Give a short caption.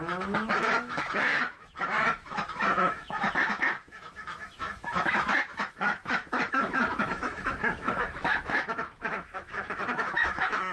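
Golden 300 mother duck calling over and over with harsh, honking quacks: her defensive, protective calls at someone close to her newly hatched ducklings. A run of short calls.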